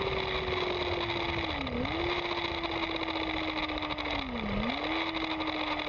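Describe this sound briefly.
Yamaha YZF-R6 sport bike's inline-four engine at speed, heard from on the bike, its pitch sliding down and back up as the rider brakes and accelerates, with two sharp brief dips at gear changes. Constant wind rush on the microphone.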